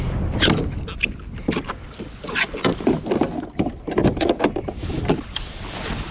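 Wind buffeting the microphone, with scattered knocks and clatters of hands and gear against a plastic fishing kayak's hull and controls.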